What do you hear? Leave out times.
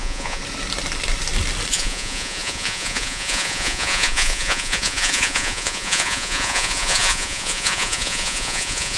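A fish fillet frying on aluminium foil in an open hot sandwich maker over a gas cartridge burner: a steady sizzle full of small crackles, with the chopsticks handling it now and then.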